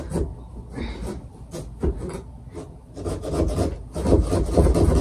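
Hand-held carving tools sawing through pumpkin shells in quick, repeated back-and-forth strokes, a rasping rub. The strokes grow louder about four seconds in, with low thudding under them.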